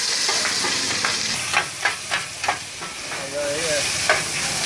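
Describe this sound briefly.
Meat, bean sprouts and greens sizzling in oil in a wide steel wok, with a steady hiss.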